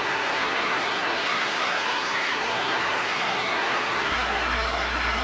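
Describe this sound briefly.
Galaxy CB radio receiver hissing with open-channel static.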